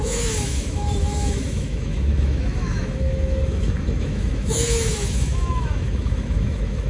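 UD Trucks 330 PS heavy diesel truck running with a steady low rumble as it creeps forward, with two short hisses of its air brakes, about half a second in and again near five seconds in.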